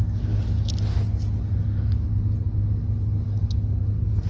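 A steady low mechanical hum, like a running engine or motor, with a few faint light clicks from a fishing lure's metal hooks being handled.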